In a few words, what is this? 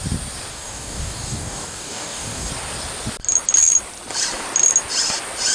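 fishing reel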